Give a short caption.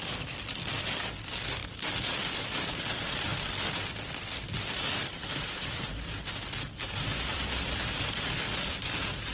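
Heavy rain pelting a car's windshield and roof, heard from inside the moving car.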